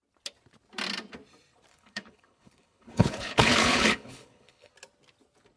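Mechanical clicks and clunks from a motorcycle before its engine is running: a few sharp clicks and a short clatter about a second in. The loudest is a clunk about three seconds in, followed by roughly half a second of harsh clatter.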